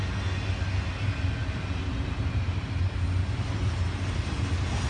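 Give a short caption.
Double-stack intermodal container cars rolling past, a steady low rumble of wheels on rail.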